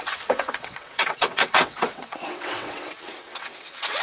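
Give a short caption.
Handling noises in a tractor cab.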